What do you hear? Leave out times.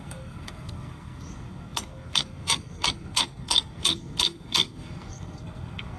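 Hammer blows on metal at a car's coil-spring suspension strut, with a wrench fitted to the strut.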